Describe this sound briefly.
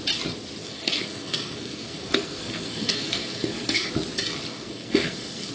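Shredded cabbage, onion, carrot and capsicum sizzling in a metal wok.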